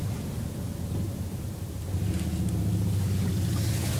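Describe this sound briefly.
Honda CR-V driving, heard from inside the cabin.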